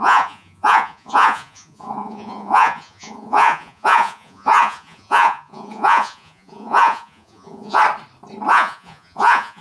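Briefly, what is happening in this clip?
A curly-coated dog barking at the television.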